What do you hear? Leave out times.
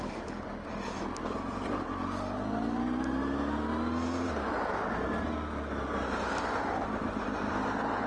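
Motorcycle engine pulling away and accelerating.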